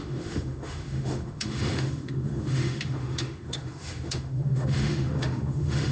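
Torque wrench ratchet clicking in short, irregular strokes as the camshaft retaining plate bolts are run down to about 18 foot-pounds, over a steady low hum.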